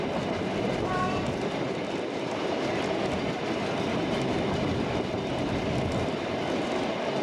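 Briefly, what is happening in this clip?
Steady running noise of a 785 mm narrow-gauge train under way, its wheels rolling over the track, heard from an open carriage window.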